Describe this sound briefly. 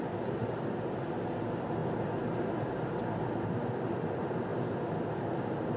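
Steady road and engine noise of a car driving at highway speed, heard inside the cabin.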